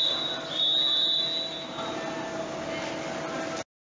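Referee's whistle blown twice, a short blast then a longer one of under a second, over echoing pool-hall noise. The sound cuts off suddenly near the end.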